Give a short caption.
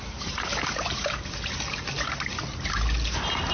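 Rice being rinsed by hand in water in an aluminium pressure-cooker pot, the water sloshing.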